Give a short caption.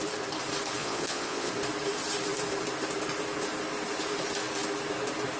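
Onions, garlic and chili powder sizzling gently in oil in a pan on an induction cooker, stirred with a wooden spoon that knocks against the pan a few times, over a steady hum.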